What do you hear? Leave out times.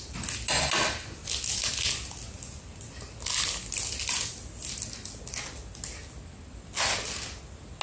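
Thin plastic wrapper crinkling and tearing in short bursts as a drinking straw is unwrapped.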